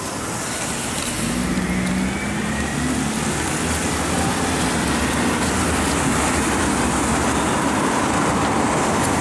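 Road traffic passing on a wet street: a steady hiss of tyres on wet tarmac with engine noise. It grows louder toward the end as vehicles pass close by.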